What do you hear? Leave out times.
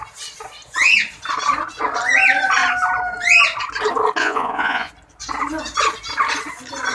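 Puppies play-fighting: a quick run of high-pitched squeals and yips, several rising in pitch.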